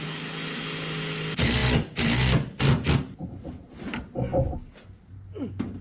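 Cordless drill driving a screw to fasten the copper propane line down: the motor runs steadily for about two seconds, then comes several short loud bursts, followed by lighter knocks and handling of the tubing.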